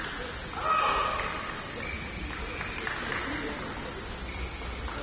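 A short loud shout about half a second in, echoing in a large sports hall, followed by a few fainter calls over the hall's steady background hiss.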